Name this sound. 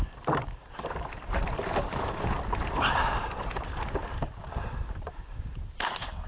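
rifle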